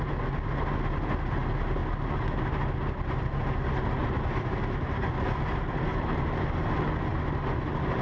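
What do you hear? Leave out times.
Single-engine light airplane's engine and propeller running steadily while the plane taxis along the runway, heard from inside the cockpit.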